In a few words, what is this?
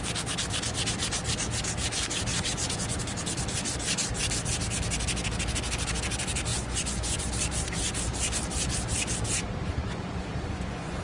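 cloth rubbing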